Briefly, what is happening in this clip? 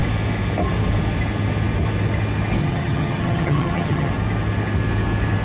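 Siemens Class 360 Desiro electric multiple unit moving slowly past under its own power: a steady low hum, with about four sharp knocks from the wheels on the track spread through.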